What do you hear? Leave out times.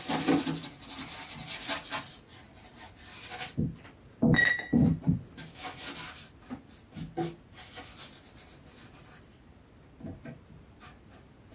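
Wood being sanded by hand in a series of rubbing strokes with short pauses between.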